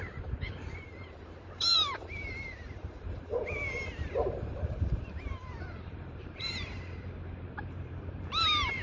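Black-headed gulls calling around a bread pile: a series of harsh cries that slide downward in pitch, the loudest about one and a half seconds in and again near the end, over a low steady rumble.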